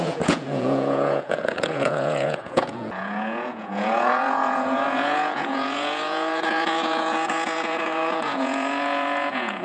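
Hillclimb race car engines at full throttle. A first car runs at high revs with several sharp cracks and fades about two and a half seconds in; then a second car's engine revs up and holds high revs as it climbs, its pitch stepping at gear changes.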